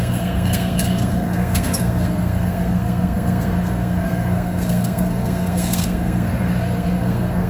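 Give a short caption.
Steady low electrical hum, with a few faint clicks and taps scattered through it.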